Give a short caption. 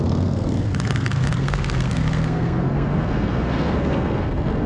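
Motorcycle engine running on the road under a steady rush of noise, its pitch rising and falling a few times as the throttle opens and closes.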